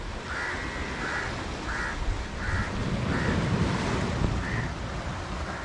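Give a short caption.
A bird calling in a run of short, evenly spaced calls over the steady wash of sea surf.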